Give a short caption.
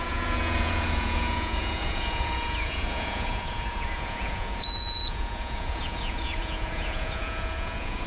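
Radio-controlled model helicopter flying: a steady multi-tone whine from its motor and rotor.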